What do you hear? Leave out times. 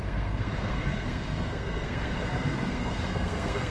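Freight train wagons rolling past close by: a steady rumble of steel wheels on the rails, with an occasional clack.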